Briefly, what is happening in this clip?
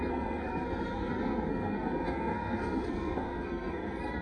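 KCSM double-stack intermodal freight train rolling through a grade crossing: a steady, loud run of wheel-on-rail noise from the passing cars.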